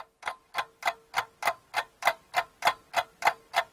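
Clock ticking quickly and evenly, about three ticks a second, growing louder over the first two seconds.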